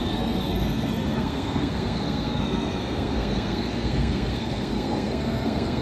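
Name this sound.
tram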